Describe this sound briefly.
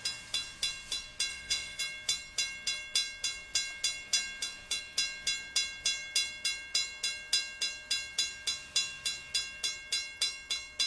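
Railroad grade-crossing warning bell ringing in rapid, evenly spaced strikes as the crossing activates and the gate arm lowers, warning of an approaching train.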